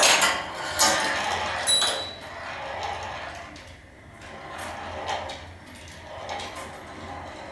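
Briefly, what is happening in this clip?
Glass marbles rolling along the brass wire tracks of a marble run, with a steady rolling rustle and irregular sharp clinks and knocks as they hit the rails and metal parts, a few of them ringing briefly at a high pitch.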